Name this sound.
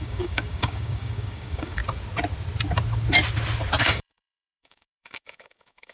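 lathe handling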